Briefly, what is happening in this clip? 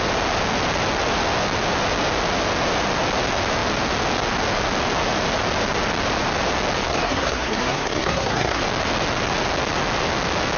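Loud, steady wind roar on the microphone of a camera riding on a Honda Deauville NT650V motorcycle at motorway speed, with no engine note standing out above the rush.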